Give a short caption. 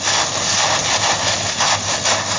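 Hands crushing molded blocks of dry coarse sand and letting the grains pour and trickle down: continuous gritty crunching and rustling, with three louder crunches spread through it.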